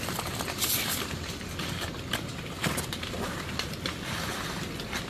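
Handfuls of small round fruits dropped onto a pile on dry leaf litter: soft knocks as they land and hit one another, with rustling of leaves and undergrowth, and one sharper knock a little past the middle.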